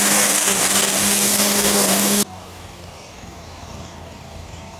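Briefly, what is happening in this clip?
Makita cordless string trimmer running steadily with a motor hum, its nylon cutting line whipping through grass, the pitch dipping briefly a few times.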